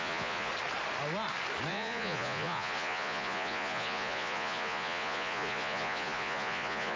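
Studio audience applauding steadily. A man's voice is heard briefly over it about one and a half seconds in, and talking starts again near the end.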